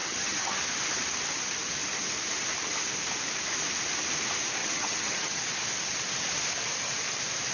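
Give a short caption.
Hailstones mixed with rain pelting down on pavement, parked cars and a concrete patio.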